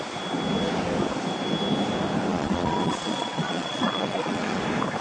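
Passenger train carriages rolling along the rails, with a thin high whine that comes and goes and a few short clicks.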